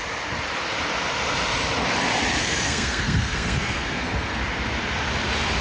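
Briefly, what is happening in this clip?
Wind buffeting the microphone in low rumbling gusts.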